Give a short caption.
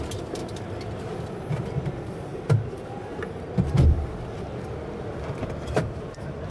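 Steady background hubbub of a busy exhibition hall.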